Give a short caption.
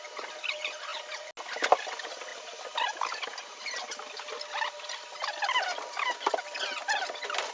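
Dense, rapid high-pitched squeaks and chirps with no low end, like voices and work noise sped up in time-lapse footage.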